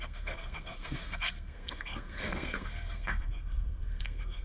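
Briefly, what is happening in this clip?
Shih Tzu panting in quick, short breaths over a steady low hum.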